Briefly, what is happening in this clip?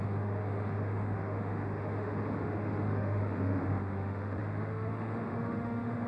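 Construction machinery engine running steadily, a low hum whose pitch rises and falls slightly at times.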